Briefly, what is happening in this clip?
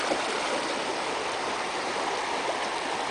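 Shallow river running over gravel and stones: a steady rush of water.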